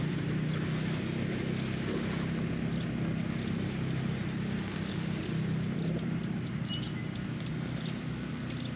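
Waterside ambience: a steady low hum runs under a bird's short, high falling chirps, which repeat about every two seconds. In the second half a run of sharp ticks and a few more chirps come in.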